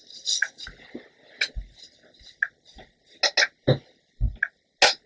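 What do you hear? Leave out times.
Handling noise from hands adjusting a bandana and hair close to the microphone: about nine short, separate scrapes and clicks with quiet gaps between.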